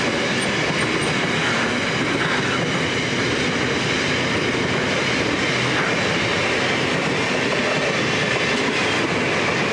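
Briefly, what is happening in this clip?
Freight train wagons loaded with shipping containers rolling past steadily, the steel wheels running on the rails with a continuous rumble and rattle.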